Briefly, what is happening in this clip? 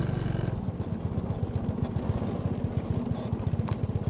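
Three-wheeler ATV's engine running as it drives across rough grass.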